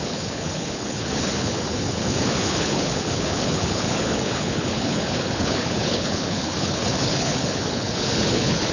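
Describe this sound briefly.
Floodwater rushing through a dam's open spillway gates in a heavy flood release, with 24 of its 25 gates raised.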